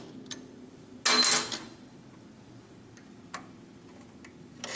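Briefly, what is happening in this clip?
Metal parts and hand tools clanking and clicking against a steel workbench while a record player's stamped-steel changer mechanism is taken apart.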